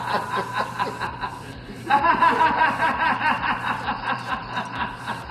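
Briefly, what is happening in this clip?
A woman laughing hard in two long bouts.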